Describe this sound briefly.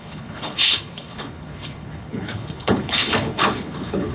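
Irregular knocks, clicks and clatter of clamps and wood being handled in a workshop glue-up.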